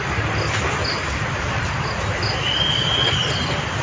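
Crickets and other insects chirping outdoors: short high chirps repeating irregularly over a faint steady high trill, with a thin high whistle lasting about a second around two seconds in, and a steady low rumble underneath.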